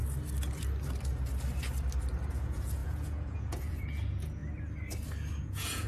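Steady low engine rumble, like a vehicle idling, with a faint pulsing and a few light clicks and knocks of handling parts under the hood.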